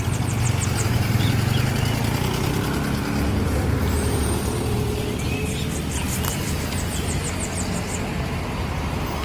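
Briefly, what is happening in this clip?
Road traffic running along the street beside the park.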